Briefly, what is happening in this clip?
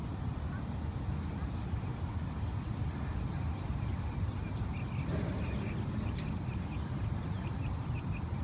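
Outdoor ambience: a steady low rumble, as of wind on the microphone.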